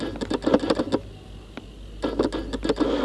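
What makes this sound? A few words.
measuring tape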